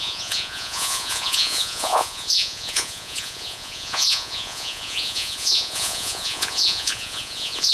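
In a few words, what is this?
birds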